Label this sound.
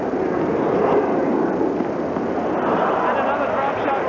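tennis match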